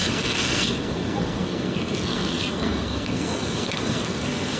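A slice of marinated meat sizzling on a hot sandwich-press plate over a gas stove. The sizzle is strong as the meat goes down, settles lower, and flares loudly again near the end as the tongs work the meat. There is a single sharp metal tap from the tongs against the pan just before four seconds.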